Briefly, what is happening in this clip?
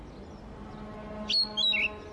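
Oriental magpie-robin singing.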